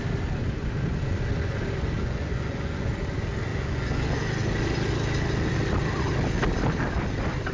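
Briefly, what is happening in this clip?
Tipper lorry's diesel engine running steadily at idle.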